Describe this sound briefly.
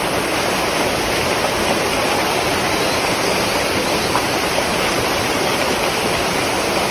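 River water flowing steadily, a constant even rush with no let-up.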